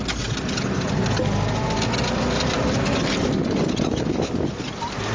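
Russian van driving over rough ground: a steady rush of road and wind noise with the body and fittings rattling and knocking irregularly throughout.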